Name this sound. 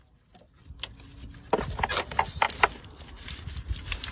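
hand tools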